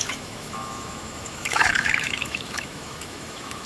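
A short trickle of liquid about two seconds in: a jaggery-and-milk mixture poured from a small steel ladle into a plastic ice-candy mould.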